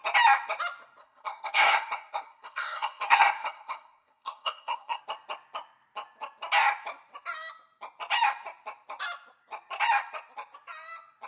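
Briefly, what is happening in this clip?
Chickens clucking.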